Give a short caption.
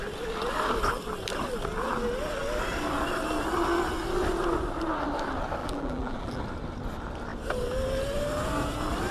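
Electric hub-drive motor of a Razor MX650 pit bike upgraded to 72 volts (E&C MY1020 motor on a Kelly controller) whining under way on a dirt trail.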